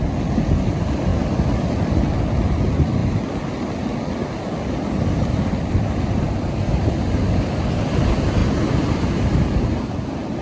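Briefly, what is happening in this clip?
Ocean surf breaking and washing up a sandy beach.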